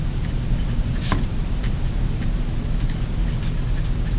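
Pen writing on lined notebook paper: faint, short scratching strokes, the clearest about a second in and near the end.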